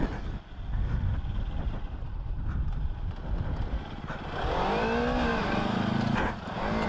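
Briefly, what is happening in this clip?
A motorcycle engine revving.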